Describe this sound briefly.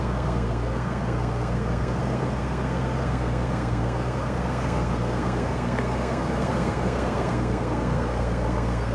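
JCB 3DX backhoe loader's diesel engine running under load as the machine works gravel with its front bucket.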